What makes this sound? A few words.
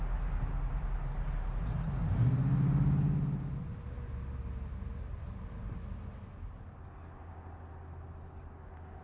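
car engine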